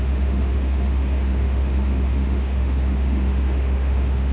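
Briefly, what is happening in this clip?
Steady low hum of a running electric motor or fan.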